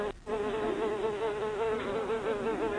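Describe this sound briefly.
Flies buzzing, several at once.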